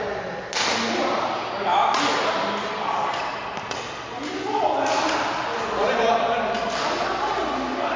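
Badminton rackets striking a shuttlecock in a rally, a string of sharp cracks at irregular intervals, each ringing on in a large hall, with voices behind.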